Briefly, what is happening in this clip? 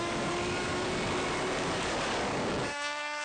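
Supercharged Suzuki Hayabusa's four-cylinder engine at full throttle in a drag run, heard onboard, its pitch rising steadily as it pulls.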